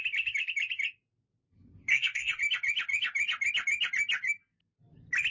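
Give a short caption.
Yellow-vented bulbul singing loudly.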